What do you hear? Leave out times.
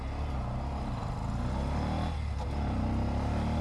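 Bajaj CT 125X's single-cylinder 125cc engine accelerating hard from low speed for a pickup run.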